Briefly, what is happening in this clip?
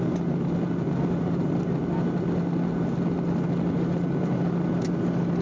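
Steady cabin drone of an airliner's jet engine heard from a window seat beside the engine during descent.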